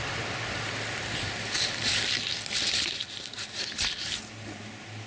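Close-up handling noise: a run of rustling, crinkling scrapes right against the microphone between about one and a half and four seconds in, over a steady stream hiss that drops away partway through.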